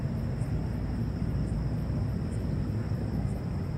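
Crickets chirping steadily at night, over a low rumble.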